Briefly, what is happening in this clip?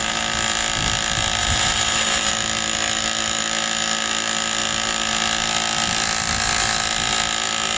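Rotary hammer drill running steadily under load, driving a long bit down into the soil, with a constant motor whine.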